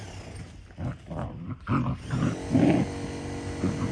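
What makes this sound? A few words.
dog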